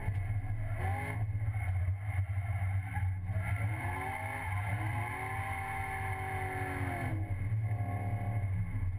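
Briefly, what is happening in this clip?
BMW drift car's engine heard from inside the cabin, revving up and down repeatedly as the car slides through corners.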